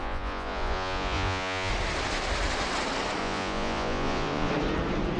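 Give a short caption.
A formation of nine Canadair CT-114 Tutor jet trainers, each with a single turbojet, flying overhead.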